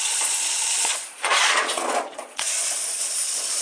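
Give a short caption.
Plasma cutter hissing steadily as it cuts through sheet-steel car body panels, stopping briefly several times and starting again.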